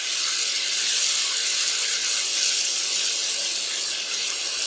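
Onion-and-spice masala sizzling steadily in a hot non-stick frying pan, the splash of water just added hissing as it boils off in the oil.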